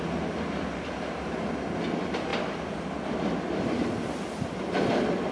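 Toronto TTC subway train running on the rails: a steady rumble with wheel clatter and a few sharp clicks.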